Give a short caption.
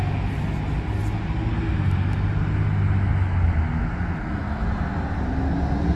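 Steady road traffic noise.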